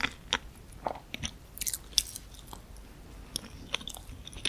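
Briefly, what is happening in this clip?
Close-miked eating of moist dark chocolate cake in chocolate sauce: sticky, wet chewing with many sharp mouth clicks, and a metal fork cutting pieces from the cake now and then.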